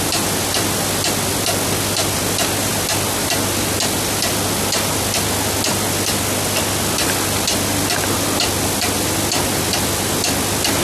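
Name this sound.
cuckoo clock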